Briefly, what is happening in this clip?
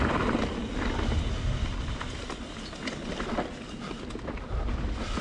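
Mountain bike descending a rough dirt and gravel trail at speed: continuous tyre noise over loose stones and dirt, the bike rattling over the bumps, and wind rumbling on the microphone.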